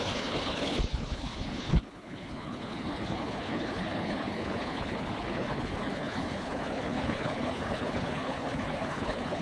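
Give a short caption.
A shallow river rushing steadily over rocks and a small rock ledge. Low thumps hit the microphone a few times.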